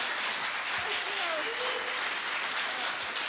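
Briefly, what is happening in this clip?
Concert audience applauding steadily, many hands clapping at once.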